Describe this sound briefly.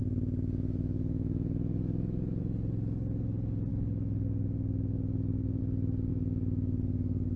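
Yamaha Ténéré 700's parallel-twin engine running steadily as the bike rolls down a steep lane, its note wavering only slightly in pitch.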